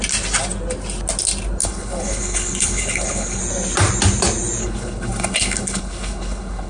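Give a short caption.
Kitchen prep knocks and clicks: an egg rapped against the rim of a frying pan.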